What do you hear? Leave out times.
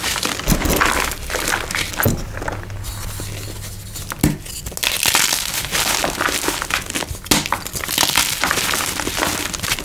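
Hands crushing soft, crispy freshie blocks (gym chalk blocks) coated in neon powder: repeated crunching and crumbling with sharp little cracks.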